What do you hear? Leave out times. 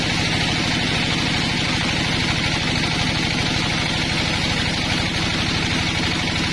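Band sawmill running steadily while its blade rips lengthwise through a pine log, a constant machine drone with a high sawing hiss.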